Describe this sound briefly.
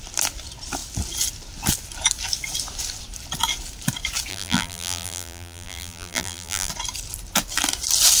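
A digging tool striking into soil again and again while a wild yam tuber is dug out.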